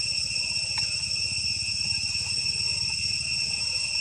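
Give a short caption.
Insects calling in a steady, unbroken shrill chorus that holds one high pitch throughout, over a low steady rumble.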